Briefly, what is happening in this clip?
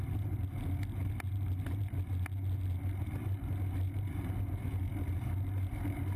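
Steady low rumble of wind and road vibration picked up by a seat-post-mounted GoPro Hero 2 on a moving bicycle, its tyres running over an asphalt path.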